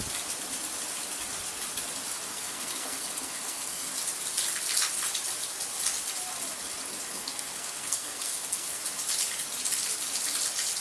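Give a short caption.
Steady rain falling, a continuous hiss with a dense patter of drops.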